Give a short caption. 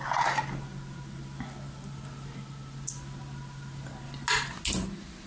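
Metal clinking and scraping on an open tin can as thick boiled condensed milk is emptied from it into a mixing bowl.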